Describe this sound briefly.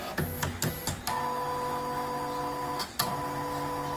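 CNY E900 portable embroidery machine powering up: a few clicks and short mechanical movements.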